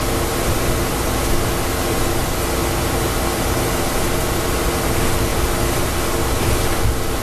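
Steady background hiss with a faint, steady low hum of several tones under it: microphone and room noise.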